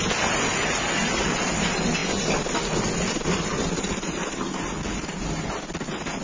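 Wind and rain of an F4 tornado heard from inside a house: a loud, steady rushing noise with rain beating against the window glass.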